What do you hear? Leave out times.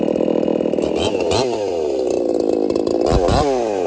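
Echo two-stroke chainsaw with .325 chain cutting through a log at full throttle with a steady high note.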